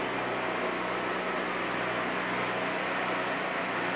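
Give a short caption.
Wood-Mizer LT40 Hydraulic Wide band sawmill running steadily, its engine and band blade sawing slabs from a monkey puzzle log.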